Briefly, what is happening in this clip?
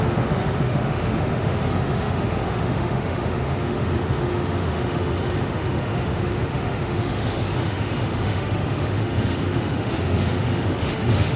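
Loaded ballast hopper wagons of a stone train rolling past on steel wheels: a steady rumble of wheels on the rails.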